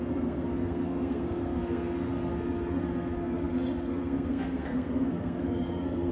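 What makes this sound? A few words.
electric train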